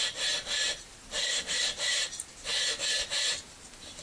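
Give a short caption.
An old cylinder barrel being twisted back and forth by hand on a VW 2-litre air-cooled cylinder head's sealing surface with fine grinding paste: a gritty rasping in short bursts of three or four strokes.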